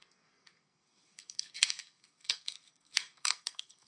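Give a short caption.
Small plastic L.O.L. Surprise Lils capsule being handled and pried open by hand.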